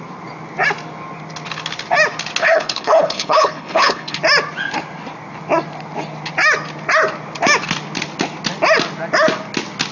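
Dog barking in a rapid series of short, sharp barks during bitework, mixed with sharp cracks that come thick and fast near the end.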